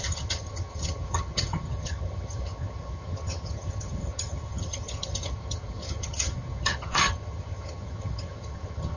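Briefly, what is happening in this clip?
Small craft tools and pieces being handled on a tabletop.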